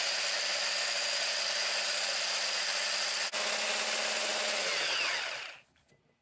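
Electric immersion blender with a wire whisk attachment running at a steady speed, whipping heavy cream in a plastic beaker. Near the end its motor winds down, falling in pitch, and stops.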